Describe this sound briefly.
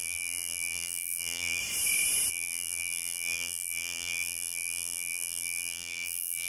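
Evening chorus of crickets and other insects: a continuous fast pulsing trill.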